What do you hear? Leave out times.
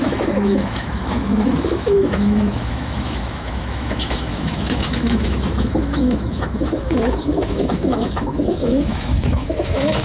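A flock of domestic pigeons cooing as they feed, many short low coos overlapping, with occasional wing flaps and a few sharp clicks.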